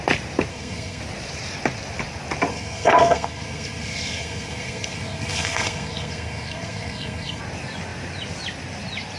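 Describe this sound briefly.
A few sharp wooden knocks as a wooden stake is rammed into the soil by hand.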